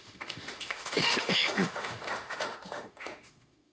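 Brief human vocal sounds without clear words, loudest about a second in and gone by near the end.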